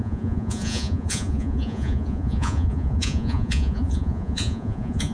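Scattered soft clicks and crisp crackles of a spoon stirring and scraping through pounded apple salad in a glass bowl, over a steady low hum.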